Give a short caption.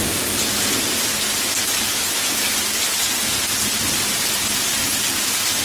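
Steady rain falling on pavement and shrubs during a thunderstorm.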